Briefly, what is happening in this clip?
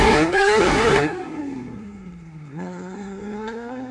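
A combustion engine revved hard several times, its pitch sweeping up and falling back with lower running between.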